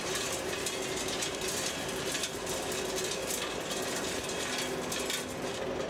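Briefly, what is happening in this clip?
Electric motors and gearboxes of radio-controlled model construction machines and tractors whining steadily, with frequent clicks and scrapes, over the noise of a busy hall.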